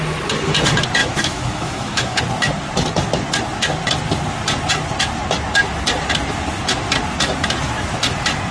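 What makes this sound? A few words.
wok spatula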